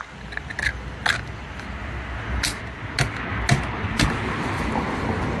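A palm smacking a plastic end cap onto the end of an aluminium roof-rack crossbar: a couple of light knocks about half a second in, then four sharp smacks about half a second apart.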